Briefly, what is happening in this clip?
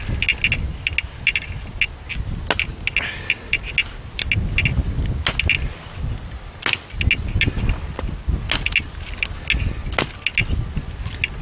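Hazel binders rustling and creaking as they are worked and twisted along the top of a laid hedge, with about five sharp wooden knocks spaced through it, over a low rumble.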